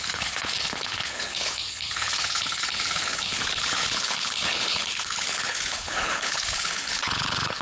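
Airsoft guns firing bursts in an exchange of fire, a rapid mechanical rattling and clicking, with a loud short burst close by about seven seconds in.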